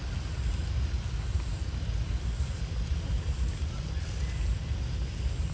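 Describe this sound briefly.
Outdoor background noise: a constant low, fluctuating rumble under a faint even hiss.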